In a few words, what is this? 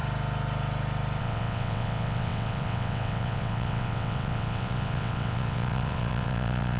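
lawn mower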